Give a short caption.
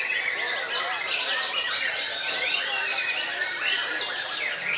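White-rumped shamas singing in a dense, unbroken chorus of rapid, varied whistles and chattering phrases, several birds overlapping at once.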